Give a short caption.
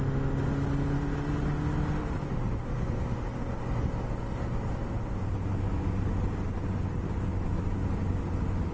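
A 1978 Kawasaki KZ1000's inline-four engine is heard from the saddle, accelerating with its pitch climbing.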